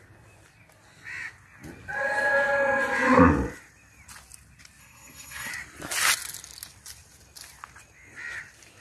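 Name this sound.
cow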